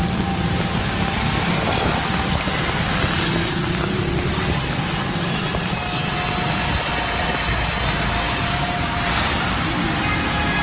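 Heavy traffic on a rain-soaked road: truck and motorcycle engines running with a steady low rumble, under a constant hiss of tyres and rain on the wet surface.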